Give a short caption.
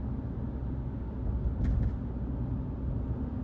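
Car driving, heard from inside the cabin: a steady low engine and road rumble.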